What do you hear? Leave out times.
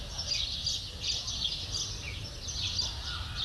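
Many small birds chirping busily and continuously, faint, over a low rumble.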